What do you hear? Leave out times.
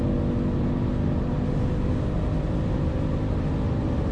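Audi RS3's turbocharged five-cylinder engine under full-throttle acceleration, heard from inside the cabin. It pulls up through the gears of its dual-clutch gearbox.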